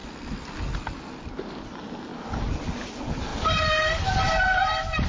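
Mountain bike tyres rumbling over rough dirt trail, with wind on the microphone; about three and a half seconds in, disc brakes squeal with a steady high tone that jumps up in pitch once.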